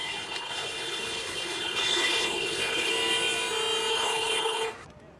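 Many car horns honking at once in jammed traffic: long, overlapping held blasts at several pitches, which cut off a little past four and a half seconds in and fade away.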